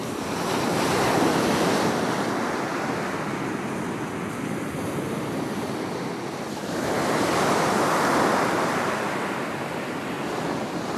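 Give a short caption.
Small sea waves breaking and washing up a shingle beach.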